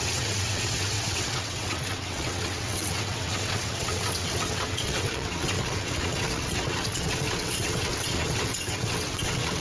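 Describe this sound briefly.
Zipper slider assembly machine running, its vibratory bowl feeder giving a low steady hum while the metal zipper puller tabs rattle and clatter inside it in a dense run of small clicks.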